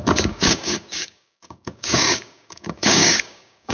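Power drill with a socket running in short bursts, backing out the 5/16 bolts that hold the sprocket onto a Tru Count clutch. There are two main bursts of about half a second each, roughly a second apart.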